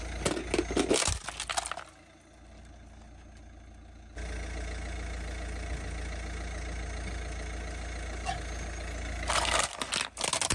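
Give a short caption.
A car engine running steadily while hard plastic toys crack and crunch under the tyre in three loud bursts of snapping and breaking. Quieter stretches lie between the bursts.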